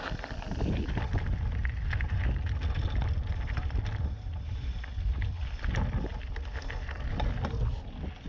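Mountain bike riding fast over loose gravel and dirt: knobby tyres crunching on stones and the bike rattling over the rough ground, under heavy wind buffeting on the camera microphone.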